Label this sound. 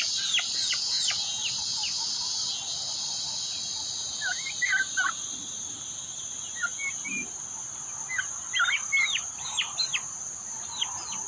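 turkey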